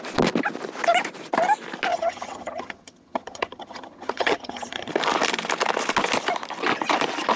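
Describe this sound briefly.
Clear plastic packaging crinkling and rustling as a tripod is pulled out of its bag and unwrapped, with bursts of rustling and a few sharper crackles.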